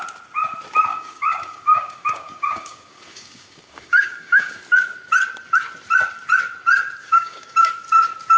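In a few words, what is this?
dog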